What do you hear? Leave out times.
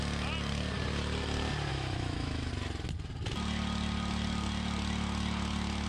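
Gas-powered two-man earth auger running steadily as it bores a footing hole in the soil.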